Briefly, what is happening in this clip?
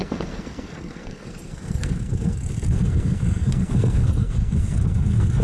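Mountain bike riding down a rough trail.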